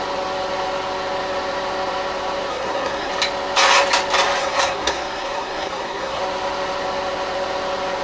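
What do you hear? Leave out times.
Slide projector running with a steady fan and motor hum.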